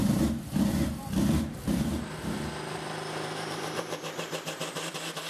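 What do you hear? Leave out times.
Big diesel tractor engine at a tractor pull.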